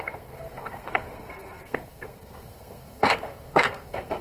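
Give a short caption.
Indistinct shouting voices of players, with isolated sharp cracks of airsoft fire.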